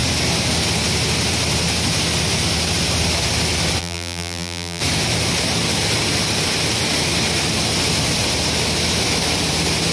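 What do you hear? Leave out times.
Grain-cleaning plant machinery running: a steady, loud mechanical noise with a low hum underneath.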